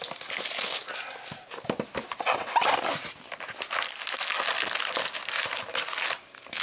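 A cardboard retail box of trading cards being handled and opened, and its foil-wrapped card packs pulled out: crinkling of the wrappers mixed with cardboard clicks and knocks.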